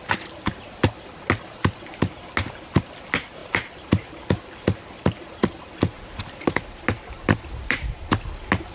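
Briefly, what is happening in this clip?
Pestle pounding lemongrass and turmeric into a paste in a stone mortar.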